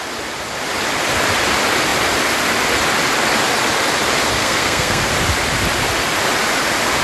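Steady rush of shallow water pouring over the rock cascades of Dunn's River Falls. It swells a little louder about a second in, then holds.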